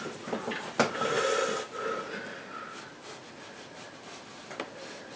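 A couple of light taps, then a person's noisy breath lasting about a second.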